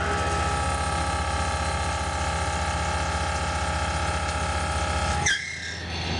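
Mitsubishi 16 mm four-flute end mill on a live tool, spinning at 2051 rpm and side-milling 4140 steel at full 16 mm depth. It gives a steady high-pitched cutting squeal over a fast low pulsing. The sound breaks off with a brief sharp noise about five and a half seconds in, then the machine sounds quieter and more uneven.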